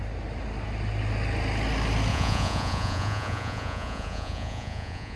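A motor vehicle driving past: its engine and tyre noise swell to a peak about two seconds in, then fade.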